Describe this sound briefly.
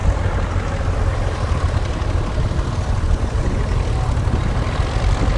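Engines of a line of tractors driving past one after another on a road, a steady low rumble with no break.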